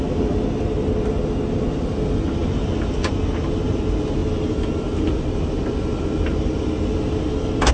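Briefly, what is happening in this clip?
Boeing 787-9 cabin noise in flight: a steady low rumble with a faint steady hum and a few sharp clicks.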